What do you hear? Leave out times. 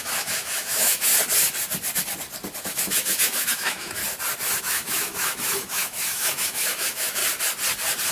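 Hands rubbing quickly back and forth over watercolour paper, lifting off dried masking fluid.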